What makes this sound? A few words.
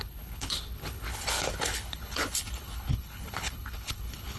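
foil wrapper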